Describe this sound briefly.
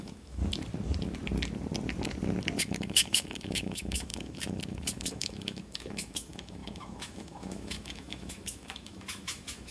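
Kitten suckling and nuzzling at a dog's belly.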